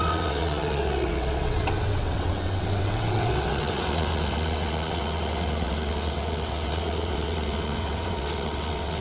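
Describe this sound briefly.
Diesel engines of compact construction equipment running. First a Bobcat T750 compact track loader's engine drones and revs up briefly as it works its bucket.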